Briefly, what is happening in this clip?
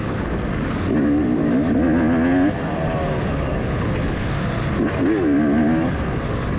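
Off-road racing motorcycle engine running hard.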